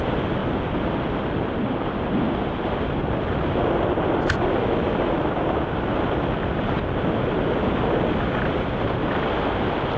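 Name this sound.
wind noise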